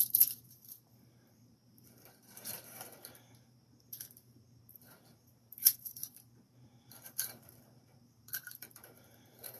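Very crispy dehydrated hot peppers crackling and rustling as they are dropped and pressed by hand into the cup of a blade coffee grinder: scattered sharp crackles and clicks, the loudest about five and a half seconds in. A low steady hum runs underneath.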